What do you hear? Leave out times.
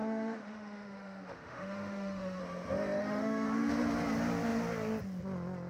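Small 1400cc-class rally car engines revving hard on a gravel stage, the pitch climbing and falling through gear changes as the cars come through.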